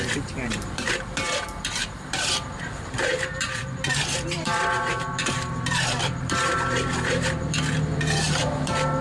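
Metal spatula scraping and clanking against a large metal wok in repeated strokes while vegetables are stir-fried, with a light sizzle.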